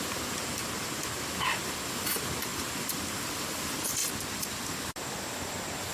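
A steady hiss of flowing river water with a thin, steady high-pitched whine over it, and a scatter of small clicks and smacks from two people eating grilled fish by hand. There is a brief dropout about five seconds in.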